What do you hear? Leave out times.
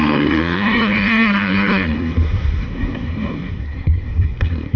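Off-road motorcycle engine recorded from a camera on the bike, revving hard and repeatedly rising and falling in pitch as it accelerates and backs off along the track, with frequent knocks and rattles.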